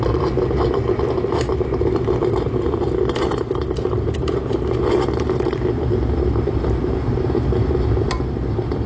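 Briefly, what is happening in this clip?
Black & Decker DCM6 single-cup coffee maker brewing: water boiling and gurgling in its 800-watt heater and trickling into the mug, with steady crackling.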